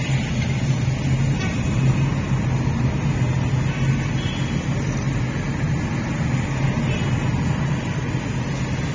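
Steady low drone of a car heard from inside its cabin: engine and road-traffic noise.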